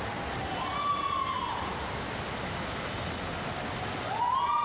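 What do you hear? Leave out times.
Cars pushing through deep floodwater over a steady rush of water and spray.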